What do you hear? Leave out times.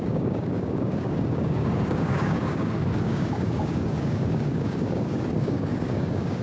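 Wind rushing over the microphone of a camera held outside a moving car, mixed with the car's road noise. It is a steady low rumble.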